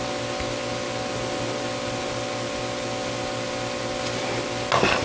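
Steady low hum with one sharp click near the end; the slow pour of thick resin itself makes no sound that can be picked out.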